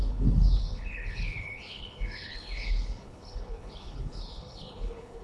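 Small birds chirping faintly, a string of short high chirps at about two to three a second, some of them falling in pitch, over a low background rumble.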